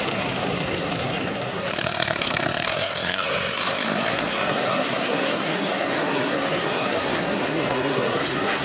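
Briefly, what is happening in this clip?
Engines of a pair of Allis-Chalmers WD tractors hitched in tandem, running under load as they pull a disk harrow, with dense harsh noise over the engine sound.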